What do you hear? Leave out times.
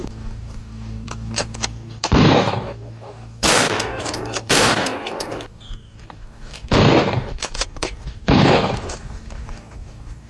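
Nerf foam-dart blasters firing: five sharp shots, each a loud pop with a short rush of air, at irregular intervals, with small plastic clicks between them.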